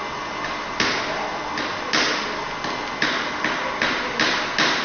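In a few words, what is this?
flocking applicator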